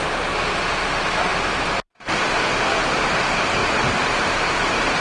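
Steady rushing noise with no distinct events, broken by a brief dropout about two seconds in.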